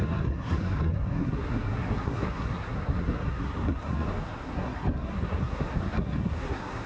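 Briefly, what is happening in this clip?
Motorcycle riding at road speed: wind rushing over the rider's camera microphone, with engine and road noise underneath, steady throughout.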